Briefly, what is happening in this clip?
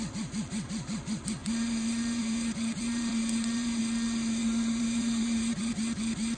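Small motor of a vibrating silicone cock ring with a licking tongue buzzing, its hum shifting pitch in steps as the button cycles through speed settings.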